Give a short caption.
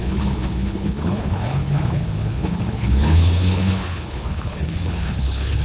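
Off-road 4x4's engine revving hard as it climbs a steep muddy slope.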